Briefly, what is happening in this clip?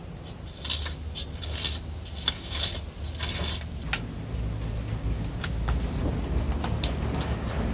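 Power screwdriver driving screws through a pencil sharpener's metal base into wood: the motor runs in spurts.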